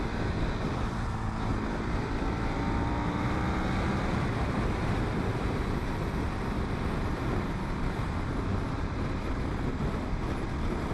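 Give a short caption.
Ducati 1198's V-twin engine pulling at freeway speed under loud, steady wind and road noise on the rider's mic.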